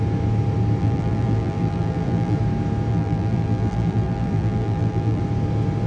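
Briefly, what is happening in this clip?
A Boeing 777-300ER's GE90-115B turbofan at climb thrust, heard inside the cabin: a loud, steady drone with a constant whine and rushing air, no change in power.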